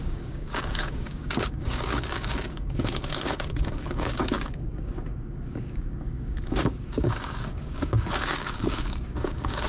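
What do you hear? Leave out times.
Rummaging through a small plastic cooler: food packaging crinkling, items knocking and scraping against each other and the cooler, in irregular handling noises. A steady low hum runs underneath.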